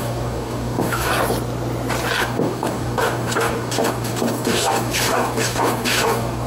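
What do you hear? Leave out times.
Spoon stirring thick icing in a stainless steel bowl: faint, irregular scrapes and taps against the bowl, over a low steady hum.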